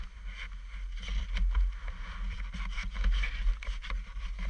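Wind rumbling across a helmet-mounted camera's microphone while riding an ATV, with the quad's engine running underneath and scattered knocks from the ride.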